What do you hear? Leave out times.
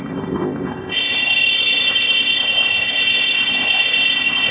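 Motorcycle engine running under way.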